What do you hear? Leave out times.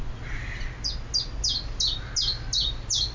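A songbird singing runs of quick, repeated high down-slurred notes.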